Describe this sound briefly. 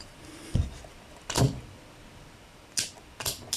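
A vintage Ronson Varaflame butane lighter being handled and lit: about nine sharp metallic clicks and light knocks at uneven intervals from its lid, lever and wheel.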